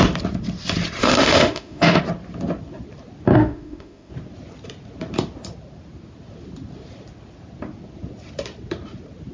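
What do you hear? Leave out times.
A deck of tarot cards is shuffled by hand in two rustling bursts.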